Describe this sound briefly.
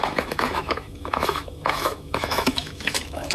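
Paintbrush and small plastic paint cup being handled: a run of light clicks and crinkles.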